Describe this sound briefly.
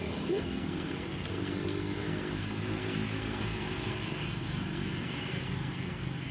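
Outdoor ambience: insects chirring steadily under a faint low murmur of distant voices.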